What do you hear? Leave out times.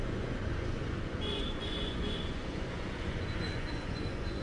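Bajaj Pulsar 150's single-cylinder engine running on the move in city traffic, with a steady rumble and wind noise on a helmet-mounted camera.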